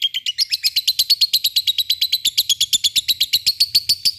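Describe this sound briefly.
A lovebird's long, rapid chattering trill ('ngekek').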